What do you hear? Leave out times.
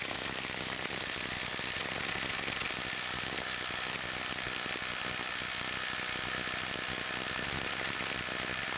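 DeWalt DCF850 impact driver, converted to an impact wrench with an anvil swap, hammering in reverse against a torque-test fixture.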